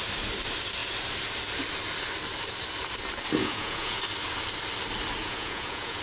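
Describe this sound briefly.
Marinated mutton sizzling in hot oil and masala in a large karahi as the meat goes into the pan.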